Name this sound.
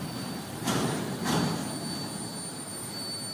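freight train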